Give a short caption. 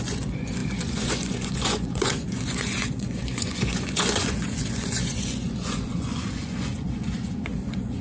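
Plastic shrink wrap on a boxed Blu-ray set being slit with a key and torn off, in scattered short bursts of tearing and crinkling.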